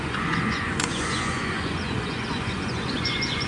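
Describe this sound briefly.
Outdoor lakeside ambience.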